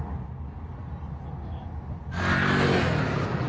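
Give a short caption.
A low, steady rumbling noise.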